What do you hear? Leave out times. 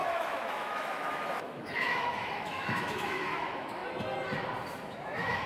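Basketball dribbled on a hardwood gym floor, with repeated sharp bounces, over the steady chatter of a crowd in a large, echoing gymnasium.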